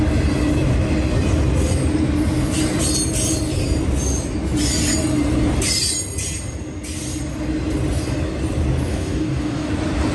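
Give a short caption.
Freight train of autorack cars rolling past.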